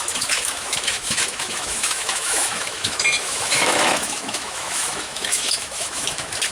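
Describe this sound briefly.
Debris being cleared by hand: stones, styrofoam and wood pieces knocking and scraping, with a plastic trash bag rustling.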